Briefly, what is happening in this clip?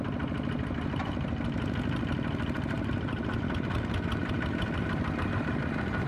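Single-cylinder diesel engine of a two-wheel walking tractor (power tiller) chugging steadily as it hauls a loaded rice trailer through mud, with a rapid, even firing beat.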